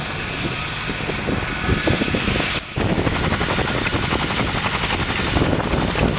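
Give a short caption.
Helicopter running nearby.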